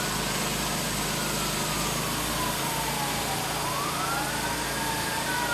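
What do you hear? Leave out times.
Timberking B-20 portable band sawmill running steadily as it saws a walnut log.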